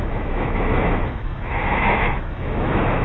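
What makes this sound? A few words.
breathing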